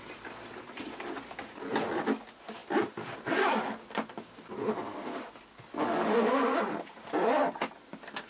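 Zipper on a drone carrying-case backpack being pulled shut around the lid in a series of irregular strokes, with some handling of the case.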